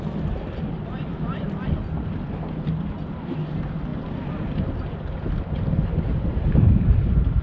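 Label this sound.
wind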